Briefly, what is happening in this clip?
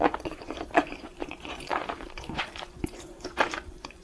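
Close-miked ASMR mouth sounds of eating Korean black-bean-sauce instant noodles.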